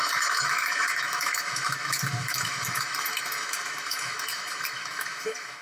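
Crowd applauding, the clapping fading away over the few seconds.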